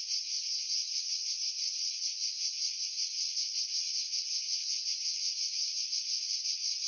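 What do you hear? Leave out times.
Cicadas calling together in pine trees: a steady, high, shrill buzz with a rapid, even pulsing, with the low end filtered out of the recording.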